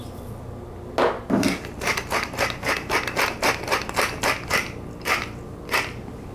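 Seasoning being shaken from a shaker over a bowl of chopped salsa vegetables: a run of quick, rasping rattles, about four a second, starting about a second in and stopping near the end.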